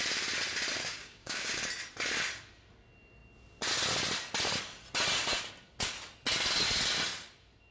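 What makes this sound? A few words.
air hammer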